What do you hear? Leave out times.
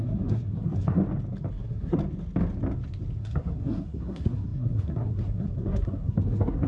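Rain falling.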